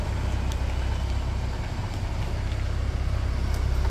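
Tractor-semitrailer's diesel engine running with a low, steady drone as the truck reverses slowly through a tight turn.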